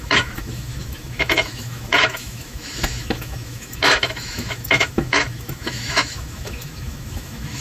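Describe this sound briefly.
Cardboard jigsaw puzzle pieces tapping and sliding on a wooden tabletop as they are picked up and fitted together: light, irregular clicks at uneven intervals.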